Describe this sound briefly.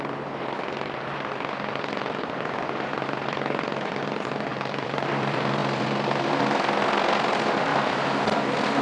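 Aircraft noise from a twin-engine turboprop plane and a hovering helicopter.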